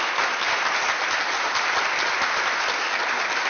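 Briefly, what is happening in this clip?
Loud, steady applause from many hands clapping.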